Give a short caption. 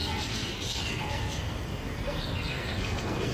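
Several songbirds chirping and singing together in a busy chorus of short high chirps and trills, over a steady low rumble.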